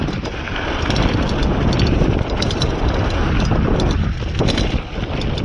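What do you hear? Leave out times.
Mountain bike riding fast down a dirt trail: tyres crunching over dirt and rocks, with frequent knocks and rattles as the bike hits bumps and heavy wind buffeting the microphone.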